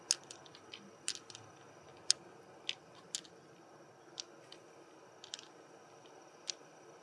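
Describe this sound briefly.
Sharp clicks and wet crunching from a pearl mussel being opened and its pearls handled.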